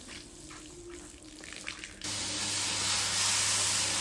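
Soft, scattered wet sounds on a soapy rug, then about halfway through a rotary floor-scrubbing machine comes in suddenly and runs steadily. Its brush hisses over the wet foam above a low, even motor hum.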